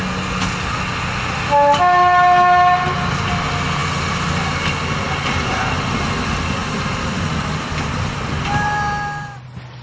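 Preserved SNCV metre-gauge railcar AR 133, powered by a diesel engine taken from a US Sherman tank, running along the line with a steady low engine and wheel noise. It sounds its horn: a long blast about one and a half seconds in and a shorter one near the end.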